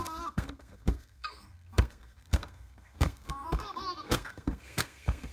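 A baby's hands slapping and batting a foil party balloon, a series of irregular sharp thunks, with the baby's own high-pitched squeals and coos near the start and again about three seconds in.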